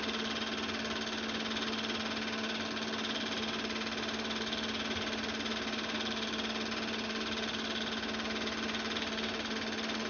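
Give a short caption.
Home-movie film projector running: a steady mechanical whirr with a constant hum.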